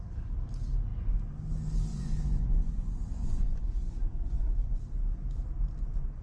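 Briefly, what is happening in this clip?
Inside a moving car's cabin: steady low engine and road rumble as the car drives slowly.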